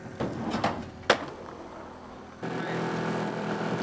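Skateboard on a metal satellite dish: the wheels scrape and knock, with one sharp, loud clack about a second in. A bit past halfway the sound jumps to a louder, steady rough noise.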